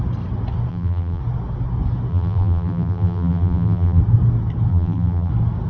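A vehicle engine idling, a steady low hum, with a few faint metallic clinks about half a second in.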